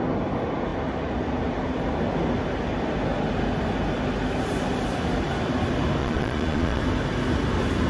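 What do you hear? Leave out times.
Madrid Metro series 2000 train running into an underground station.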